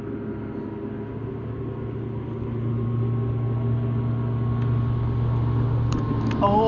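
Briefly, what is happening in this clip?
Boat motor running as a steady hum with several held tones.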